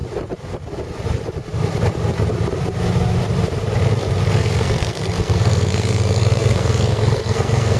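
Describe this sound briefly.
Motorbike engine running at road speed with wind rushing over the microphone.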